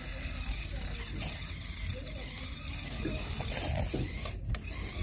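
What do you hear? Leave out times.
Small model tractor crawling over a pile of loose rounded stones: gravel crunching and clicking under its tyres.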